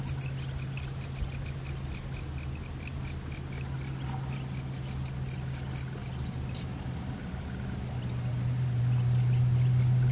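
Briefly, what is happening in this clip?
Crickets chirping in a fast, even pulse.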